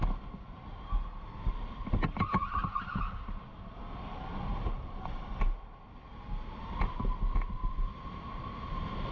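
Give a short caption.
Electric go-kart's motor whining, the pitch slowly rising and falling with speed, over heavy low rumble and frequent knocks.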